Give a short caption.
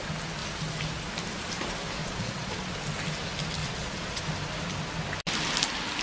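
Steady rain falling on wet pavement and a river.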